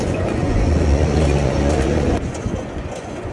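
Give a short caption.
Street traffic.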